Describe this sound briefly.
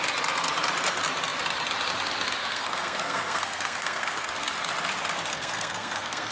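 Electric model trains running on their track.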